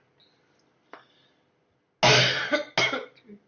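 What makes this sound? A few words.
cough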